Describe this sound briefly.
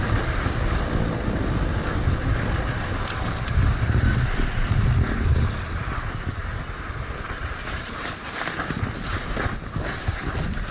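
Wind buffeting the microphone of a camera on a moving fat-tire e-bike, with the rushing noise of riding along.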